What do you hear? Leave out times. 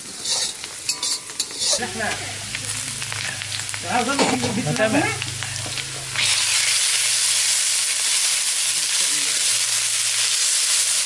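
Metal spatula scraping and stirring in a steel kadai.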